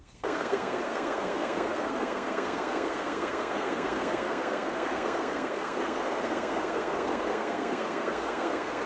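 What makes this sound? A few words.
stream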